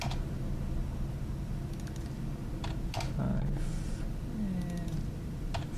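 A few sparse clicks from a computer keyboard and mouse: one just after the start, two close together about halfway through, and one near the end.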